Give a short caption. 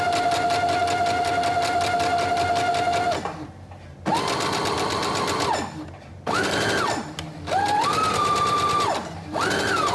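Domestic electric sewing machine (a Brother Project Runway Limited Edition) stitching a long ease stitch along a knit sleeve cap.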